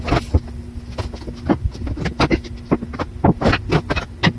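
Scattered light knocks and clicks of someone moving about and handling things at a car, the sharpest about a third of a second in, over a faint steady hum.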